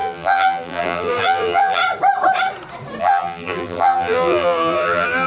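A dog barking in quick runs of short, high barks, with people talking around it.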